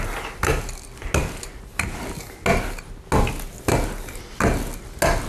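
Wooden rolling pin rolling out dough on a countertop, knocking sharply at each back-and-forth stroke, about nine knocks evenly spaced about two-thirds of a second apart.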